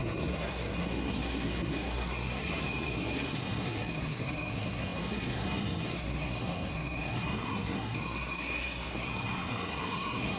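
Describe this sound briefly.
Linear-guide straight knife grinding machine running.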